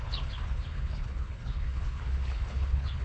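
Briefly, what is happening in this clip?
Steady low wind rumble on the microphone.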